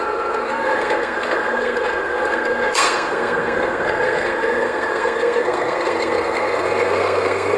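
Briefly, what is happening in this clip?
Electric stand mixer running at low speed, its flat beater working flour into a stiff cookie dough; the motor whine rises slowly in pitch as it goes.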